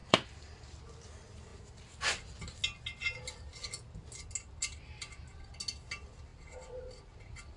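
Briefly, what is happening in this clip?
Small metallic clicks, scrapes and knocks as a valve spring in a Lister D cylinder head is pushed down with a hand tool and the flat rectangular retainer is pushed into the slot in the valve stem.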